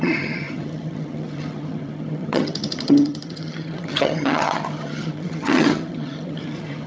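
Knocks and metallic clinks from a Sovol SV06 3D printer as it is tipped back upright and set down on a wooden tabletop. A sharp knock comes about three seconds in, followed by a few more clattering knocks.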